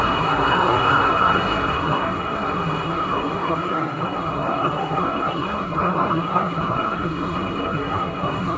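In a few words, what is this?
traffic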